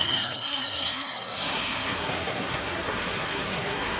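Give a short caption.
Fire hose spraying water: a loud, steady rush.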